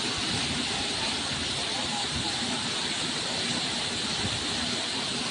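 Waterfall crashing into a rock pool close by: a loud, steady rush of falling water.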